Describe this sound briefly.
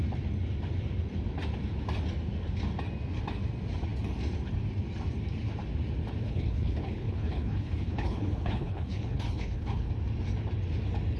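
Freight cars loaded with pulpwood logs rolling past on the track: a steady low rumble of wheels on rail, dotted with sharp clicks and clanks.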